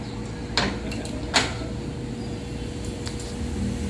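Two sharp clanks of steel members being handled, about a second in and again half a second later, with a few lighter knocks after, over a steady engine drone.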